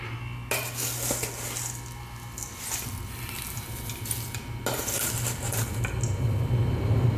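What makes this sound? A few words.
blender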